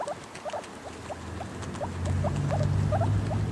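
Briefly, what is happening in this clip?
Young guinea pigs eating a cucumber: crisp crunching and nibbling clicks.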